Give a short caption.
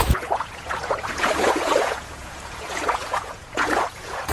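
Wind buffeting the microphone over water lapping at a shoreline, with a low rumble.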